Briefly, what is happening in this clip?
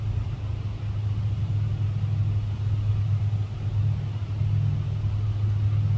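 A steady low rumble with a faint hiss above it, unbroken throughout.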